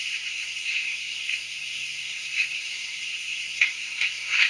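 Steam sound of a standing GWR 16xx pannier tank played by a LokSound 5 DCC sound decoder through the model's tiny speaker: a steady hiss with no bass. Short scraping clicks come every second or so, closest together between about three and a half and four and a half seconds in.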